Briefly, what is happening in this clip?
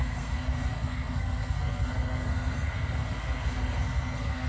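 Truck engine of a drywall-delivery boom crane idling steadily. It is a low, even rumble with a faint steady high tone above it.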